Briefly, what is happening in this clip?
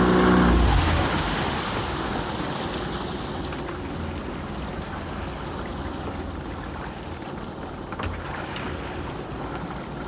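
Small boat's engine running steadily at a constant speed.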